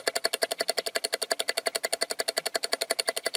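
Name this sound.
clicking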